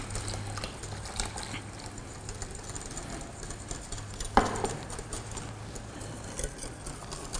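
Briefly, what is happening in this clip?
Whisk beating against a glass mixing bowl in quick, light ticks as hot milk is whisked into egg yolks and sugar for a crème brûlée custard.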